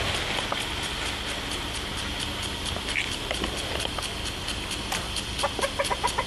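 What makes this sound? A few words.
animal calls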